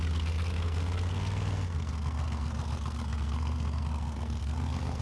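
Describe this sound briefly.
Formula Offroad buggy's high-powered engine revving hard in repeated rising and falling bursts as it climbs a steep gravel slope.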